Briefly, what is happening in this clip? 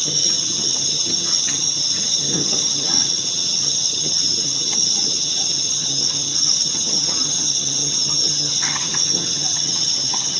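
Steady chorus of night-singing insects: a continuous high trill at two pitches that never breaks.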